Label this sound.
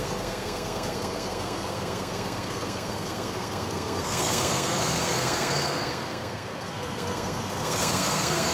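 SUV engine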